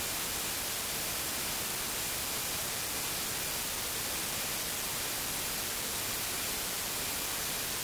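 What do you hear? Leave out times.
Loud, even static hiss like white noise, heavier in the treble, from a corrupted recording.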